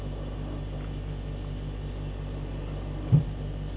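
Steady low electrical hum with a faint regular pulsing, and a little over three seconds in one short throat sound from a man drinking beer from a glass.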